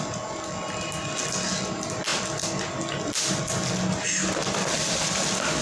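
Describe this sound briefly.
Plastic bubble wrap crinkling and crackling as hands unwrap it from a parcel.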